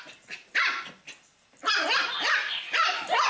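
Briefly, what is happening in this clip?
Plush laughing dog toy barking and laughing in rapid runs of short calls.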